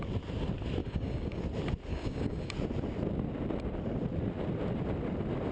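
Steady rumble of wind buffeting the microphone of a body-mounted camera as the snowboard rides down the slope, mixed with the board sliding over the snow.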